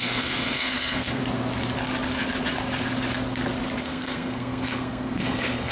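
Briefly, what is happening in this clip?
Plastic packaging crinkling and rustling in the hands, with a few light clicks, as small PC water-block mounting hardware is handled.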